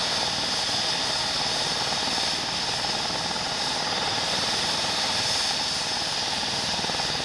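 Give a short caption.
Airbus H135 P3 helicopter running on the ground with its main rotor turning: the steady, high whine of its twin Pratt & Whitney PW206B3 turboshaft engines over the rotor's whir.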